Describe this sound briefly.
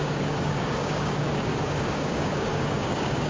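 E6-series Shinkansen coupled to an E5-series set, moving along the platform with a steady rolling and running noise.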